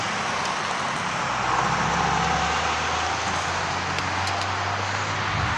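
Road vehicle running past: a steady low engine hum under a haze of road noise that swells about two seconds in, the hum dropping away shortly before the end.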